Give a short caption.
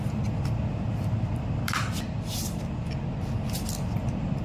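Small sharp clicks and taps of a screwdriver and plastic phone casing as a feature phone is unscrewed and its plastic frame pried apart.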